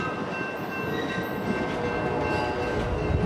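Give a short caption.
Amtrak Coast Starlight's Superliner passenger cars rolling past on the rails, with a thin steady high-pitched whine over the rolling noise.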